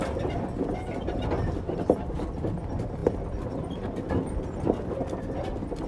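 Open tour wagon rolling over a rough track: a steady rumble and rattle, with a few sharp knocks about two, three and five seconds in.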